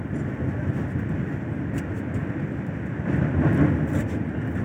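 Train running across a steel girder bridge: a steady rumble of wheels on the rails.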